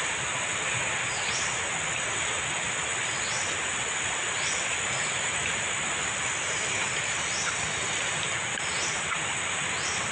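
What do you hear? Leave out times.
Steady high-pitched insect chorus, pulsing in its upper band.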